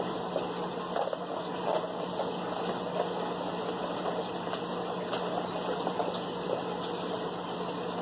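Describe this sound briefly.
A few light taps and clicks of a cardboard snack-kit box being turned over in the hands.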